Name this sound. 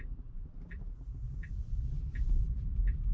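turn signal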